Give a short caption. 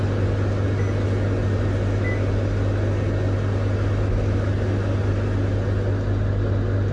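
Kyocera TASKalfa colour multifunction printer running with a steady low hum while it prepares to print.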